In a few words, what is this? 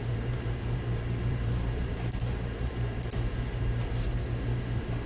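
computer keyboard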